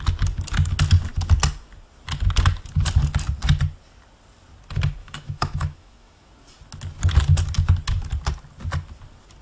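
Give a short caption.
Typing on a yellow large-print computer keyboard: bursts of rapid keystrokes, each click with a dull thud beneath, about six bursts broken by short pauses.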